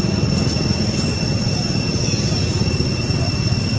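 Steady low rumble with a continuous high-pitched insect drone over it.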